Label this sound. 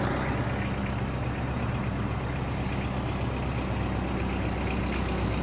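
tractor engine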